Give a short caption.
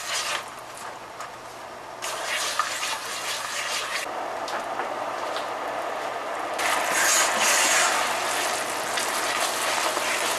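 Margarine and brown sugar sizzling in a nonstick pan as they melt into a glaze over medium-low heat, stirred with a silicone spatula.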